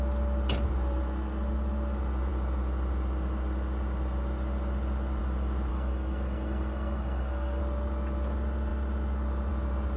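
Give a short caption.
Cat 306 excavator's diesel engine and hydraulics running steadily, heard from inside the cab as the boom and bucket are worked.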